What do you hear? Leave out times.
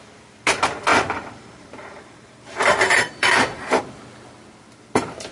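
Kitchen clatter of things being handled: a soft scrape.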